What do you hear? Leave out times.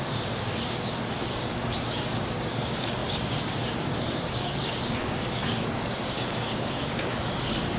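Steady outdoor background noise with faint, scattered high chirps.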